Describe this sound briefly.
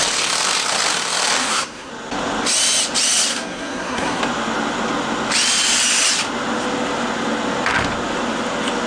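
Workshop fabrication sounds in a run of short cuts: a handheld power tool running on steel parts, with sharp metallic clicks and knocks in between.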